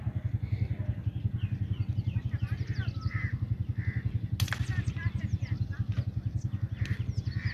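A nearby engine idling with a steady, rapid low thump, small birds chirping over it, and a single sharp crack about four seconds in, sharp like a rifle shot.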